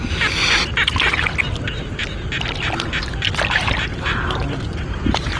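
Hands scrabbling among mud clams and mussel shells in shallow water: a quick, irregular run of clicks and clinks as shells knock together, with water splashing and a brief splashy rush about half a second in.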